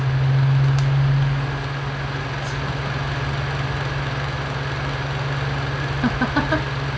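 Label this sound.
electric fan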